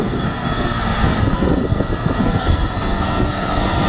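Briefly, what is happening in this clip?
Fisher FP404 biplane's engine and propeller running with wind buffeting the microphone; the engine holds a fairly steady note.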